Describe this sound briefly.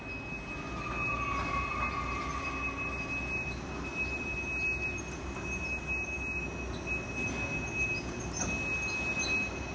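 Machinery of a corrugated-board palletizing line running.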